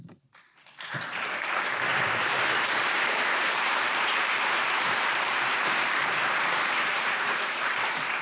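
After a couple of faint knocks, an audience applauds for about seven seconds, building up about half a second in and cutting off abruptly near the end.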